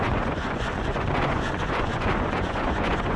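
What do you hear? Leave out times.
Steady wind buffeting the microphone over the running noise of a passenger train at speed, heard from the side of a moving coach.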